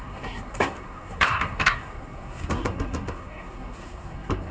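Knocks and scraping as the blower motor's V-belt pulley and belt are handled and turned by hand during a bearing check, with a longer scrape about one and a half seconds in, over a steady low drone.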